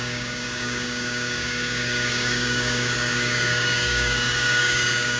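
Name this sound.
lawn equipment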